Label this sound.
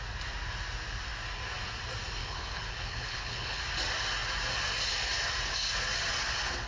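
rifle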